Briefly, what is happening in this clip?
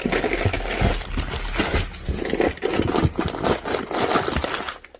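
Crumpled packing paper and a plastic bag rustling and crinkling as hands dig through a cardboard box.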